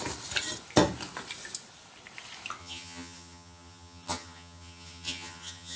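Raw prawns stirred by a gloved hand in lemon water in a stainless steel bowl, with soft wet sloshing and dripping, being rinsed after deveining. Two sharp knocks, the loudest about a second in and another after four seconds.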